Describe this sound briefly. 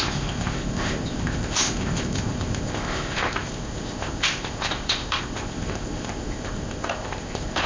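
Folded origami paper crinkling and crackling in the hands: irregular sharp crackles as a folded paper unit is tucked into a pocket and pressed into shape.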